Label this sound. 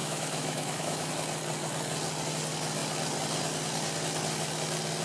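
dragster engine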